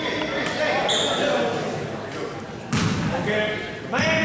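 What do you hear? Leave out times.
A basketball being dribbled on a hardwood gym floor.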